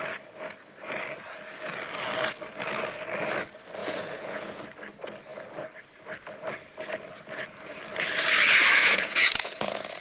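Hockey skate blades scraping and carving across outdoor lake ice in irregular strokes, with occasional knocks. About eight and a half seconds in, a much louder rushing noise lasts about a second, followed by a sharp click.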